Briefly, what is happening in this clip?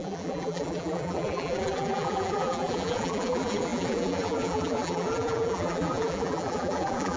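Electric motor and gear drive of an RC4WD Trail Finder 2 scale truck whining under load.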